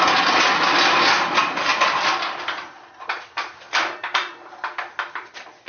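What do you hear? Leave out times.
A steel floor jack rolled across concrete.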